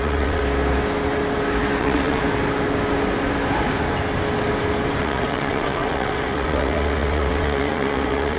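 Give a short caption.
Heavy hot forming press and its hydraulics running steadily: a constant two-note machine whine over a deep rumble that comes and goes. A few metallic clanks.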